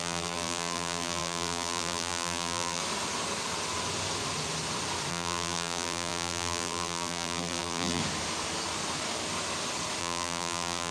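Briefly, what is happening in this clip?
Handheld hair dryer running steadily, blowing a constant rush of air with a faint motor whine.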